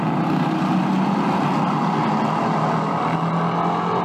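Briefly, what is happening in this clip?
A pack of Bomber-class stock cars racing past, their engines loud and overlapping, easing off slightly as the field pulls away down the track.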